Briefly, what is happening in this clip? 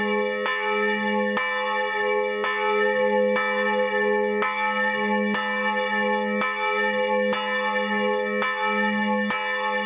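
Bronze church bell swinging in full peal.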